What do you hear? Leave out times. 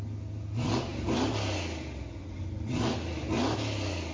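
Square-body pickup truck's engine running with a loud, steady drone and a brief rev.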